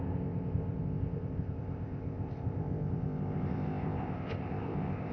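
Forklift engine running with a steady low hum that grows slightly louder.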